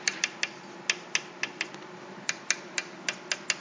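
Chalk writing on a blackboard: an irregular series of about fifteen light, sharp taps and clicks as the chalk strikes the board with each letter.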